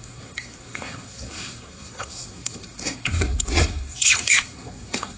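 Savannah cat eating from a plastic bowl: small irregular chewing and crunching clicks, with a louder cluster of knocks and clicks a little past the middle.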